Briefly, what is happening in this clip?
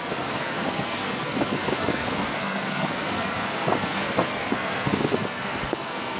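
Wind buffeting a camcorder microphone in irregular gusts, over the steady wash of ocean surf breaking on the shore.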